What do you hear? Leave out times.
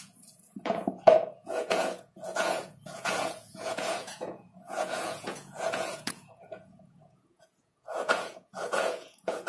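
Kitchen knife chopping raw potato into small cubes on a chopping board.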